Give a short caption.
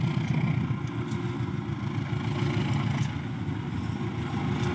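Diesel-electric locomotive running steadily as it passes, with a loud low engine rumble and a steady hum.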